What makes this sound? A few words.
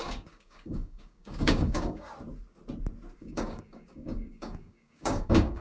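cordless drill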